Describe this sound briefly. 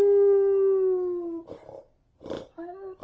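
A dog howling.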